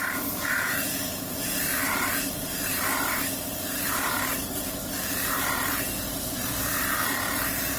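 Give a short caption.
Wood lathe running, with something rubbing and scraping against the spinning wood.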